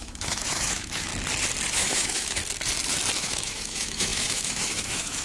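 Clear plastic packaging bag crinkling and rustling as a coiled washing-machine hose is handled and unwrapped from it, starting about half a second in.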